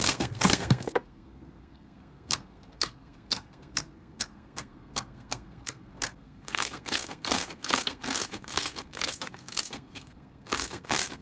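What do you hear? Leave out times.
Slime being squeezed and kneaded by hand, giving fast runs of crisp crackling clicks and pops. The clicking comes in several spells.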